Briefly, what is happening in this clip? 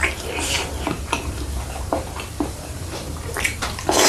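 A person chewing tambusu (egg-stuffed beef intestine), close to the microphone, with many small wet mouth clicks.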